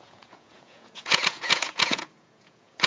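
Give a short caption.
Airsoft AK-47 replica firing at a water balloon.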